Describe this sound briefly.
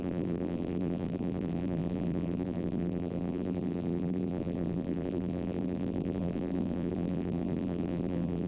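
Indoor vertical wind tunnel in full operation: a loud, steady rush of air from below with a constant low fan hum.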